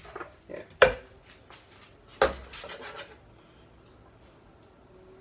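Kitchen utensils knocking and scraping against kitchenware, with two louder sharp knocks about a second and a half apart.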